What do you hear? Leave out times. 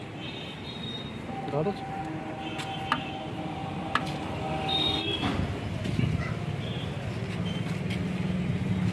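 Vehicle horns sounding several times in long, steady blasts over street noise.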